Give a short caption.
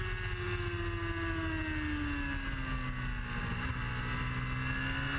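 Racing motorcycle engine at full race pace, heard from an onboard camera.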